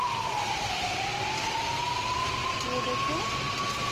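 A siren wailing in one high tone that slides slowly down and back up over a few seconds, loud over the sizzle of potatoes and pointed gourd frying in a wok as they are stirred.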